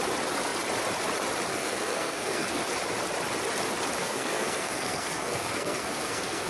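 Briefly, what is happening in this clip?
Water rushing steadily through a breach cut in a beaver dam, as the flooded pond drains through the gap.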